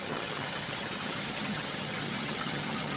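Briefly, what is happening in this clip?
Shallow floodwater trickling over a muddy road, with a few light splashes as fish are picked up by hand.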